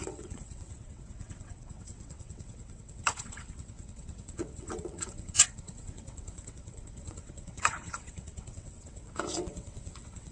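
Plastic bottles clattering against an aluminium bowl and dropping onto pond water as they are tossed out one at a time: a handful of short, sharp knocks and light splashes spread through the clip, over a low steady rumble.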